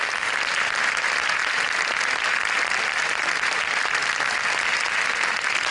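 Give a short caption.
Audience applauding steadily, a dense even clapping.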